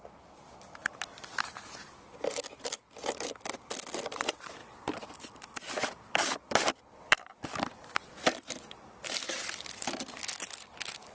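Hands opening a geocache container and handling its contents: irregular clicks, scrapes and rustles of plastic and paper, with a denser stretch of rustling near the end.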